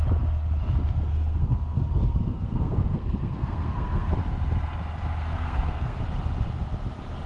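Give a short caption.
John Deere 7610 tractor's six-cylinder diesel engine running steadily while clearing snow with its front bucket.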